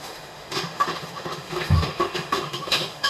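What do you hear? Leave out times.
Light clinks and knocks of kitchen utensils and crockery being handled.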